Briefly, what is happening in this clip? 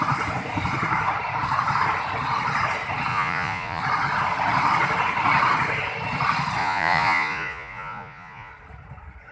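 Argo Bromo Anggrek express train's passenger coaches rushing past at speed.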